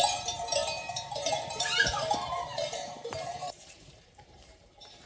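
Bells on grazing cattle clanking and ringing in overlapping tones, which cut off abruptly about three and a half seconds in, leaving a much quieter background with a few faint clicks.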